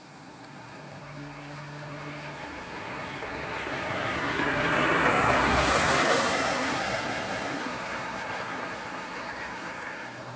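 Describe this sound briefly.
A motor vehicle passing by.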